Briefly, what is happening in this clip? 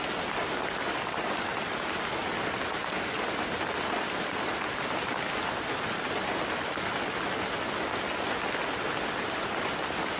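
Heavy rain falling steadily, a dense even hiss with many fine drop ticks.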